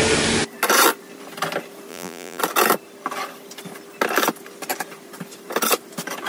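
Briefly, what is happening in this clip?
A metal spatula scraping and tapping as baked scones are lifted off a baking tray onto a wire cooling rack.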